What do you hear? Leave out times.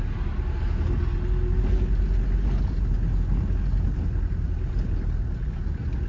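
Steady low engine and tyre rumble inside a car driving along a gravel track, with faint scattered ticks.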